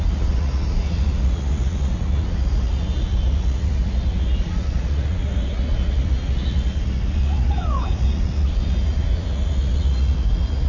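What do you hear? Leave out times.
Small toy quadcopter drone flying, its propellers giving a high whine that wavers up and down in pitch as the throttle changes, over a steady low rumble.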